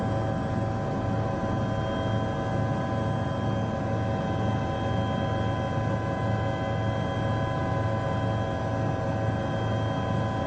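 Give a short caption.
Helicopter in steady flight heard from inside the cabin: a loud, even low drone from the rotor with several steady high-pitched whines from the engine and drivetrain over it.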